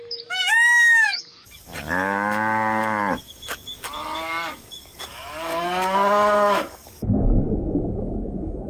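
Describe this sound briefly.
A run of separate animal calls.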